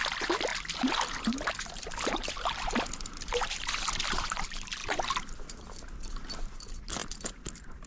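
Water splashing and dripping as a small brown trout is brought in and handled, busiest for the first five seconds and then thinning to a few scattered splashes.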